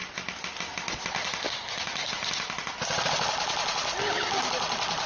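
Airsoft guns firing rapid full-auto bursts: a fast, even clatter of shots that gets louder about three seconds in.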